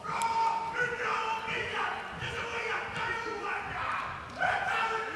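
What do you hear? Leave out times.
A man calling out loudly in a chant, with a few sharp thumps.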